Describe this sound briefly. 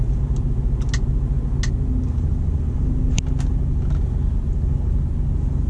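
Mercedes-Benz truck's diesel engine and road noise heard from inside the cab, a steady low rumble as the truck creeps along in slow traffic. A few faint clicks sound over it.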